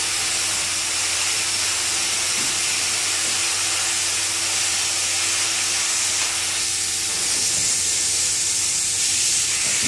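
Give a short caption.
Spray foam gun spraying insulation foam onto a ceiling between the rafters: a steady hiss with a low, even hum underneath.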